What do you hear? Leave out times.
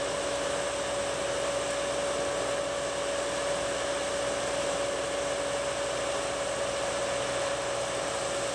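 Tractor engine running steadily at an even speed, a constant hum with a steady tone over it.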